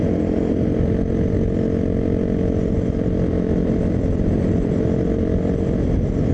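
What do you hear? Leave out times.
Suzuki DR-Z250's single-cylinder four-stroke engine running at road speed, heard under heavy wind rumble.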